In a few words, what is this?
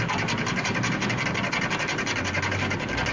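scraping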